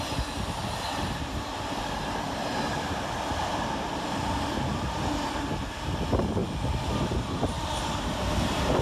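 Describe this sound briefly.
Class 66 diesel-electric freight locomotive, with its two-stroke V12 diesel, passing close by at speed.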